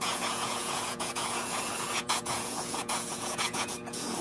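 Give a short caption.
Compressed-air gravity-feed spray gun hissing steadily as it sprays finish onto bare pine, broken off briefly a few times, with a steady low hum underneath.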